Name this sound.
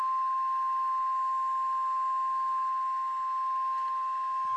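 alert tone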